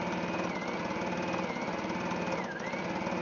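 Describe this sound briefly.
Brother GS2700 home sewing machine stitching a decorative stitch at a steady speed: a fast needle clatter under a high motor whine, starting just after the opening. The whine dips briefly several times as the speed eases off for a moment.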